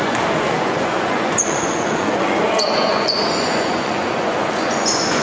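A basketball bounced a few times on a hardwood gym floor at the free-throw line, over a loud, steady hall noise. A few short high squeaks come in around the middle and near the end.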